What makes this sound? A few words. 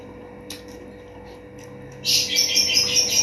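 animal chirp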